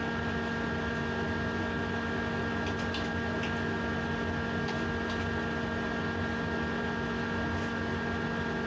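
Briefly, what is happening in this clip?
Steady electrical hum made of several held tones, with faint scattered clicks of a computer keyboard being typed on.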